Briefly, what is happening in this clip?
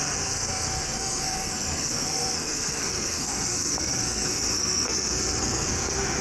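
Summer cicadas buzzing steadily in a high, even drone.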